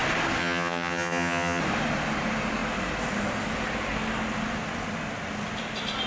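A large passenger bus passing close by: its diesel engine hum and tyre rush are loudest at first, then fade steadily as it pulls away, leaving street traffic noise.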